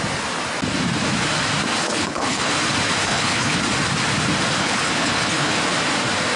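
Steady wind noise rushing across the microphone, with two sharp clicks about two seconds in.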